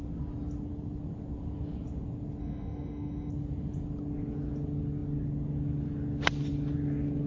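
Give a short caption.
A golf club striking a ball off fairway turf.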